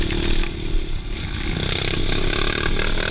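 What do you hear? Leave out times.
Dirt bike engine running and changing pitch as it rides along a dirt trail, with steady rushing noise.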